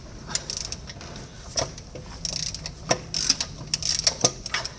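Ratchet wrench clicking in uneven strokes as it works the drain plug on the bottom of a semi truck's Meritor rear differential housing.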